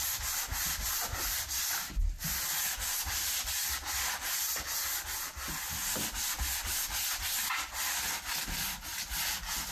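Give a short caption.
Sandpaper held in the hand rubbing back and forth in quick strokes over a wooden cabinet door frame during final sanding, stopping for a moment a few times.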